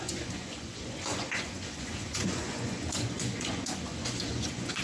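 Scattered light water drips and small splashes on wet ground: irregular sharp ticks, often a second or so apart, over a faint low rumble.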